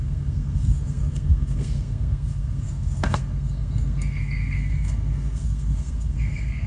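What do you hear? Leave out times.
Handling noise of thin braided bankline cord wound around the notches of a stainless-steel survival card.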